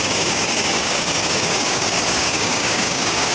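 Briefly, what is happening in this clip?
Waterfall crashing into its plunge pool and white water cascading over boulders: a steady, dense rush of falling water.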